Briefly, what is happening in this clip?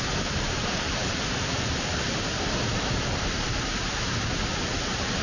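Waterfall.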